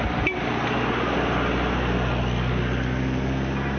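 A nearby engine running steadily with a low hum, and a single short knock about half a second in.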